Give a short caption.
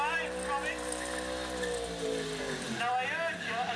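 Yamaha R1 sportbike engine held at high revs through a rear-tyre burnout, the revs sagging and climbing back several times, with the spinning rear tyre squealing on the tarmac.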